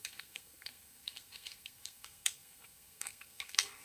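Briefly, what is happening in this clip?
Small clicks and taps of hands handling a stepper motor, its mounting screws and nuts and white plastic spacer blocks.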